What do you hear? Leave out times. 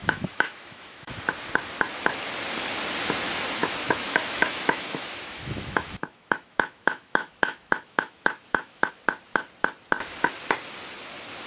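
Knife chopping on a wooden cutting board.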